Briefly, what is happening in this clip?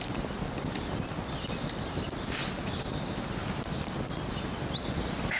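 Campfire crackling with scattered sharp pops.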